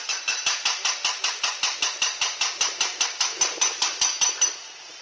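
Rapid, evenly paced metallic striking, about five strikes a second, each with a short ringing tone, stopping near the end.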